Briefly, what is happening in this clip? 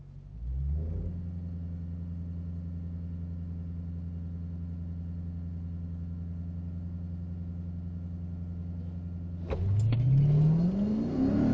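Lexus IS F's 5.0-litre 2UR-GSE V8 with a Borla cat-back exhaust, heard from inside the cabin.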